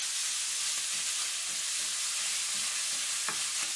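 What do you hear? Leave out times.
Ground beef sizzling as it browns in a hot stainless steel frying pan, with a metal spatula scraping and stirring through it, making small scrapes and clicks over the steady hiss.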